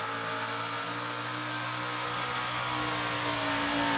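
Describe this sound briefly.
Chevrolet S-10 mini two-wheel-drive pulling truck's engine at high revs under load as it drags the pulling sled down the dirt track.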